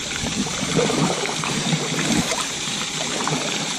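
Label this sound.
water splashing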